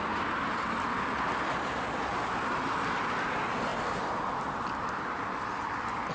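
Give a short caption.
Road traffic.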